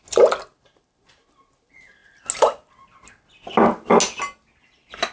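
Soy sauce spooned into an empty stainless steel pot: several short, separate splashes and drips, the loudest pair a little over three and a half seconds in.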